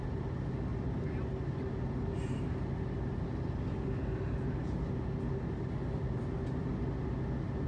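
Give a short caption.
Steady cabin noise inside an Airbus A330-300 before takeoff: the engines running at idle and the air conditioning, with a constant low hum under an even rush.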